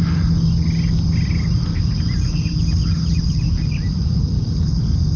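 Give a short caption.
Steady chorus of dusk insects, an even high drone that holds throughout, over a low steady rumble.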